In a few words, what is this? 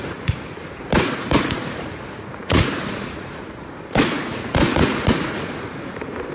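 fireworks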